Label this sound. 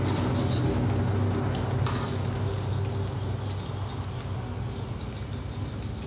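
deep frying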